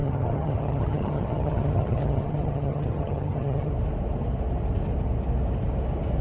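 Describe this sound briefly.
Steady interior noise of a Scania OmniLink city bus cruising on a motorway: a low drone of engine and road rumble, with a faint steady tone and a few light ticks or rattles now and then.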